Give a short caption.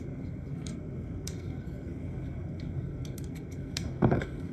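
Small metallic clicks and light knocks of a Planet Eclipse 170R paintball marker's body being worked loose from its grip frame.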